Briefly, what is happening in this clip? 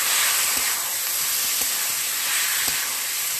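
Raw marinated chicken sizzling in hot oil and fried spice paste in an iron kadai, a steady hiss. A few sharp clicks of the metal spatula against the pan come as it is stirred.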